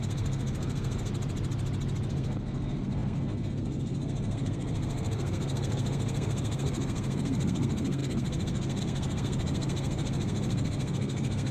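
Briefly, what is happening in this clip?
Helicopter in flight heard from inside the cabin: a loud, steady rotor and engine drone with a rapid, even chop of the rotor blades.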